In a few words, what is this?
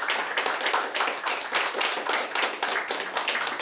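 applause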